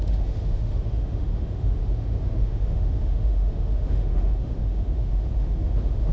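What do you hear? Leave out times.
Steady low rumble of a vehicle driving on a wet, slushy road, heard inside the cabin: engine and tyre noise.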